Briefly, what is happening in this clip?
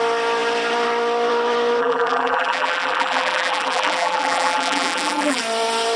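Hillclimb sports-prototype racing engine running hard at high revs, holding a steady high note.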